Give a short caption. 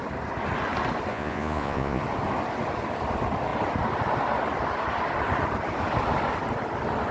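Road traffic, cars passing and running in a steady stream, with wind rumbling on the microphone.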